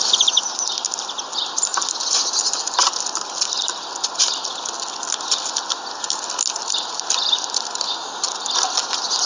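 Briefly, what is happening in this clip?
Small finches at a seed feeder: scattered pecking ticks and seed-husk clicks with wings fluttering.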